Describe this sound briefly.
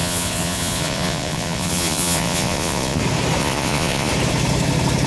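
Homemade bandsaw sawmill running steadily, its blade ripping a teak log with sawdust spraying.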